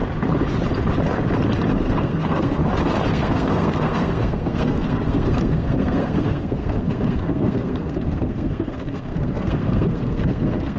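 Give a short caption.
HECHT 59399 ARMY electric ATV travelling over rough ground: a steady rumble of tyres and suspension with irregular knocks and rattles, and wind buffeting the microphone.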